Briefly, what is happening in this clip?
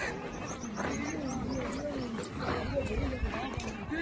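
Dromedary camels groaning.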